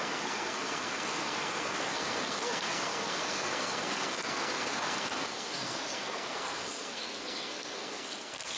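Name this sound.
river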